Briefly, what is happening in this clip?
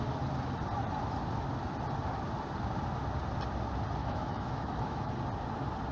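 Diesel engine of a heavily loaded truck running steadily at low speed as it creeps up a ferry's loading ramp.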